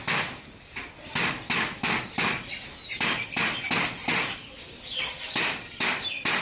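Repeated sharp knocks, two or three a second, with a short lull about four and a half seconds in.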